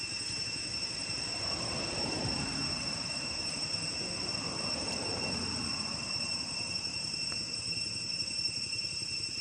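Steady high-pitched insect drone. A low rumble swells and fades about two to six seconds in.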